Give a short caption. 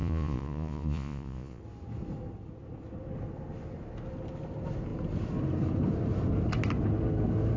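Car driving slowly over a muddy, rutted dirt track, heard from inside the cabin: a low engine and tyre rumble that swells and eases.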